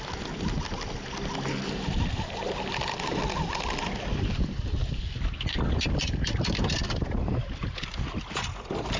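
Wind buffeting the microphone over the low wash of water against a small boat's hull, with a quick run of sharp clicks and knocks about five and a half to six and a half seconds in.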